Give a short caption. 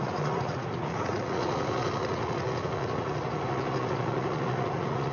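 Semi-truck's diesel engine droning steadily at highway cruising speed, heard from inside the cab along with tyre and road noise.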